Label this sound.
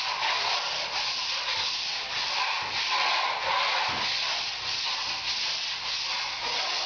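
plaster scraping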